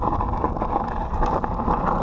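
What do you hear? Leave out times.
Mountain bike descending a rocky, loose-gravel trail: a constant clatter and rattle of the bike and chain over stones, with tyres crunching on loose rock.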